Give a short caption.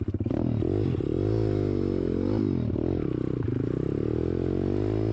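Small single-cylinder four-stroke pit bike engines revving up and down as the bikes ride, their pitch sweeping repeatedly.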